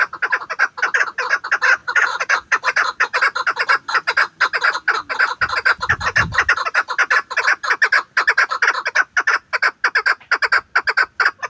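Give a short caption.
Chukar partridge calling.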